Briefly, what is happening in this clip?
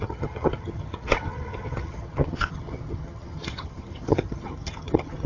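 Close-miked eating sounds: a person biting into and chewing soft snow-skin mochi (xuemeiniang) with cream filling, with many wet mouth clicks and smacks.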